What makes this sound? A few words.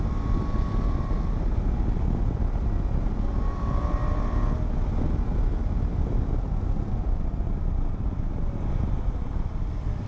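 motorcycle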